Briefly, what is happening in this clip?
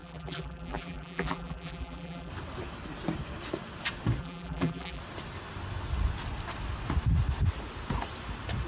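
Footsteps on porch steps and pavement, a few dull low thumps.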